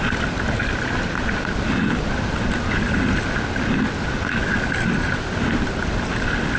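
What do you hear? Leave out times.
Stand-up paddle strokes in calm water.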